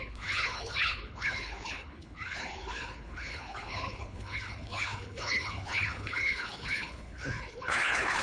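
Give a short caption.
Children shouting and cheering in high, rising-and-falling calls.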